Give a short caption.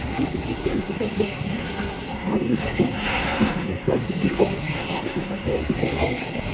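A passenger train passing close by.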